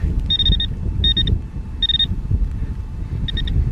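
Metal detecting pinpointer probe beeping in short high-pitched bursts, some pulsing rapidly, as it is swept through loose soil over a buried coin.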